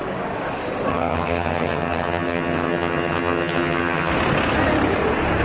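Street sound: passers-by talking, with a motor vehicle's engine getting louder over the second half as it comes close.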